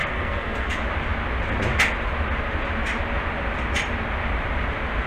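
Motorised target carrier at an indoor shooting range running steadily as it brings the paper target back, with sharp gunshots from other lanes about once a second and one much louder, longer blast near the end.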